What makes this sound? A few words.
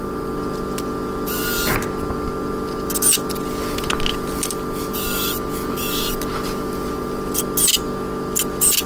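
wood handling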